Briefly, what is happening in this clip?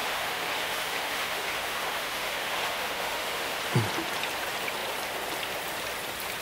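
Steady rain falling, slowly dying away until it has nearly stopped.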